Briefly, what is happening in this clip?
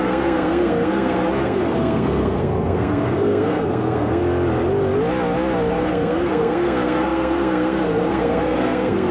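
Dirt late model race car engine at racing speed, its revs rising and falling over and over as the throttle lifts and opens.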